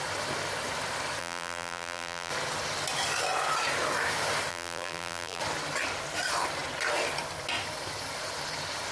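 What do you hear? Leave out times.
Ridge gourd and mutton masala sizzling softly in an aluminium pot.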